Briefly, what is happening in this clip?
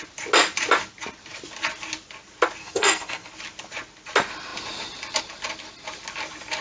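Steel hand tools and parts clinking and clanking on and around a mini lathe headstock as a C spanner works the spindle lock nuts loose and the nuts are set down. The clinks come irregularly.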